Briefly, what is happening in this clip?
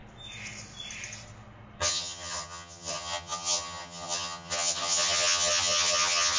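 A plastic-gloved hand rubbing butter into flour and sugar for a crumble, a soft rustle.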